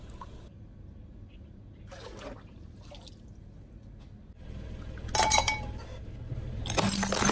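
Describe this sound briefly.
Car tyre rolling over and crushing objects, in several separate crushes joined by abrupt cuts.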